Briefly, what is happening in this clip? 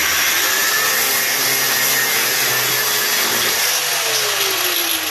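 Angle grinder cutting through a steel track rod end.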